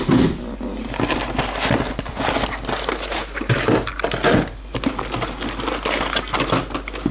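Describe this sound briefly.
Cardboard hobby boxes of trading cards being lifted out of a cardboard case and set down one after another.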